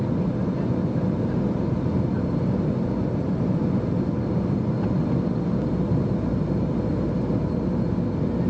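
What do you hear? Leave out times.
Steady jet airliner cabin noise in flight: engines and rushing airflow heard from inside the cabin, a constant deep noise with a faint steady hum.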